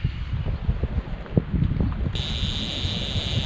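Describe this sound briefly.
Wind buffeting the microphone.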